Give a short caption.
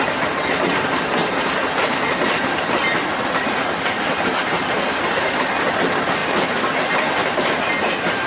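Amfleet passenger cars rolling past on departure, their wheels clattering over rail joints and switches in a steady clickety-clack.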